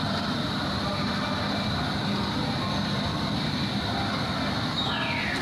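Steady background din of a large indoor play centre, a constant low hum under a faint high whine. About five seconds in, a single high tone slides down in pitch for about a second.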